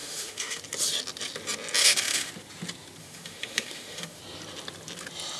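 Handling noise as a foam aquarium background is worked into place inside a glass tank: light clicks and rustles of hands and foam against the glass, with two brief scrapes, the longer one about two seconds in.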